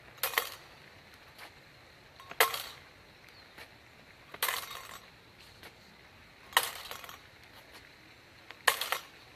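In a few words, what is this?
rapier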